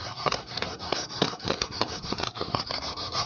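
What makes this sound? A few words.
sandpaper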